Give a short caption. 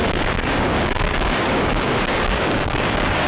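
Snowmobile engine running at speed on the trail, loud enough to overload the recording, mixed with rushing wind noise.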